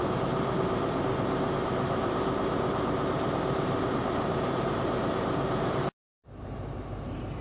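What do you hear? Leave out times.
Class 43 HST power car's diesel engine running while standing at a platform.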